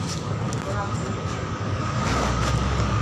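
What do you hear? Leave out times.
Steady rumble of motor vehicles with faint voices in the background, and a few light clicks.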